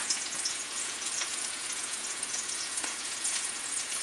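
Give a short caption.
Small ground-beef meatballs frying in hot olive oil in a pan: a steady sizzle with scattered crackles and pops.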